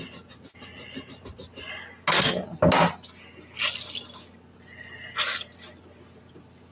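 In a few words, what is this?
doll washing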